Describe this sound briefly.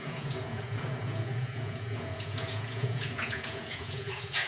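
Shower water running steadily from the tap, splashing over a small wet dog as it is washed by hand, with irregular sharper splashes throughout.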